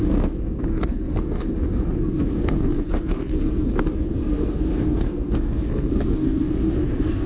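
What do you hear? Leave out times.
Motorcycle running steadily at cruising speed, with heavy wind noise buffeting the microphone.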